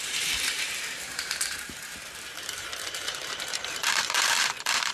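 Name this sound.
marble run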